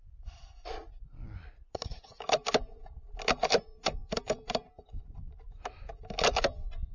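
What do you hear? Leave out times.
Rifle being handled on its rest.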